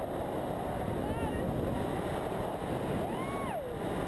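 Wind buffeting the camera microphone under a tandem parachute canopy, a constant loud rumble. A person's voice calls out over it, with a rising-and-falling whoop near the end.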